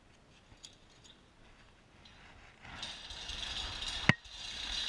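Hand chain of a roll-up steel bay door being pulled, the chain clattering through the door's geared hoist. The rattle starts about three seconds in, with one sharp clank about a second later.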